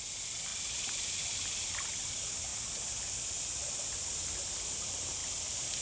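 A creek running with water, a steady, even hiss.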